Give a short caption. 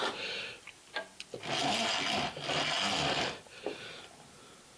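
Mechanical gear-and-screw noise of a milling machine's feed mechanism as an axis is moved for an indicator check.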